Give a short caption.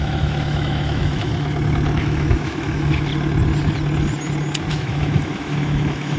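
Tata Super Ace pickup's diesel engine idling steadily.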